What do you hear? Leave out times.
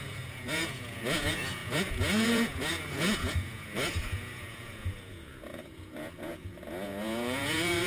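KTM SX 105 two-stroke motocross engine revving hard and shifting as it is ridden around a dirt track. Its pitch climbs and drops repeatedly as the throttle opens and closes.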